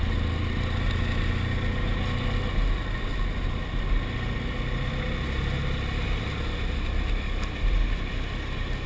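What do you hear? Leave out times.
Motorcycle engine running steadily while riding at low road speed, with wind and road noise on the bike-mounted camera's microphone.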